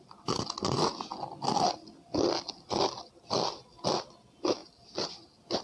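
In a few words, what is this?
crunchy snack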